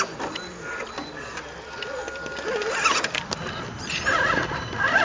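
Small electric motor and gearbox of a scale RC crawler truck whining as it crawls over rough ground, the pitch changing with the throttle.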